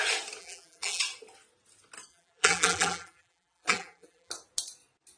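Metal slotted spoon scraping and clanking against the inside of a pressure cooker while mixing raw mutton with onions, tomatoes and spices. A busy run of scraping comes first, then a scatter of separate clinks and knocks.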